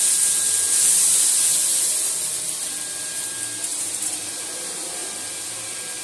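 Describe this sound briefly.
Dyson V11 cordless stick vacuum running while its brush head is pushed over rice-strewn deep-pile carpet.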